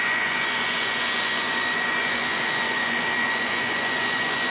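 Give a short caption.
Drag-racing jet car's jet engine running with a steady rushing hiss and a high whine.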